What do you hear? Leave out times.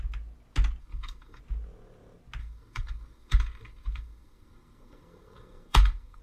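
Typing on a computer keyboard: scattered, irregular keystrokes with dull low knocks under them.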